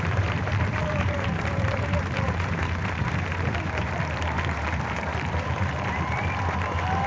Av. Paulista, São Paulo - Manifestaçao Assassinato Marielle Franco (Sao Paulo)
Sound Recording of the demonstration against the murder of Marielle Franco a few days ago.
Recorded on Avenida Paulista in Sao Paulo, on 15th of March.
Recording by a ORTF Schoeps CCM4 setup on a Cinela Suspension+windscreen.
Recorded on a Sound Devices 633
- Bela Vista, São Paulo - SP, Brazil